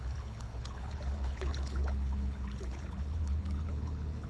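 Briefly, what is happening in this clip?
River water rushing by, with a steady low rumble and small scattered splashes.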